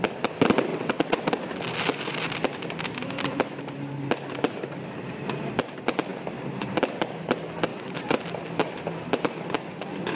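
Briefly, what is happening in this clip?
Aerial fireworks display.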